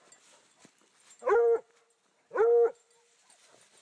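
Bluetick coonhound giving two loud, short, pitched barks about a second apart, baying over a raccoon it has caught.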